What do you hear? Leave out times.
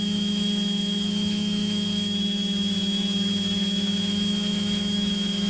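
FPV drone's motors and propellers heard from its onboard camera.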